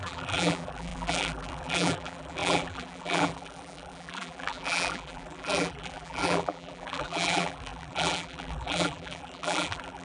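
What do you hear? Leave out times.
Silver birch being turned on a foot-powered pole lathe.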